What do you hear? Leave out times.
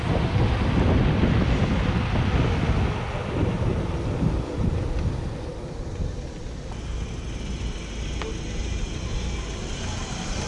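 Wind buffeting a handlebar camera's microphone as a loaded touring bicycle rides through city streets, mixed with road traffic noise.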